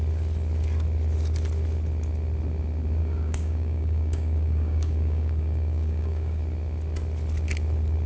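The protective backing being peeled off tape along a car door's edge and handled, giving faint crinkling and a few sharp ticks over a steady low hum.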